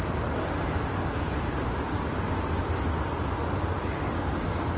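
Steady low rumble with no distinct events: the background noise of an open-air railway platform.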